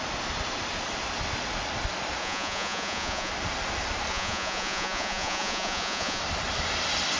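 Steady distant rumble of the Venice Simplon-Orient-Express passenger train passing, blended with an even outdoor hiss.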